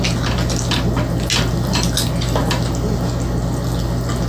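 Wet chewing and mouth sounds of someone eating spaghetti: scattered small wet clicks and smacks, with one sharper click about one and a half seconds in, over a steady low hum.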